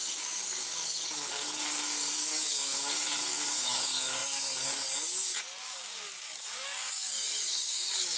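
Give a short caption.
Cordless angle grinder grinding metal. Its motor pitch sags and recovers under load.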